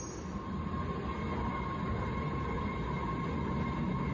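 MBTA Red Line subway train arriving at an underground platform: a steady rumble of the cars, with a steady high whine setting in about a second in.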